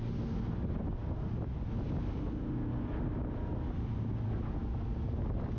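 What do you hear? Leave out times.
Wind buffeting the microphone and water rushing past the hull of a Baysport 600 Offshore running through chop, over the steady drone of the boat's engine, whose note shifts up and down a little.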